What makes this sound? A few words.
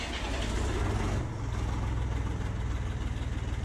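tractor engine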